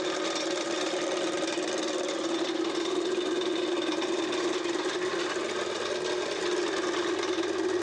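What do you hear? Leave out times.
Electric motor turning a belt-driven generator rotor, running with a steady hum that keeps one even pitch. The pitch holds and the belt stays quiet while the generator coil is shorted out: no Lenz-effect drag on the rotor.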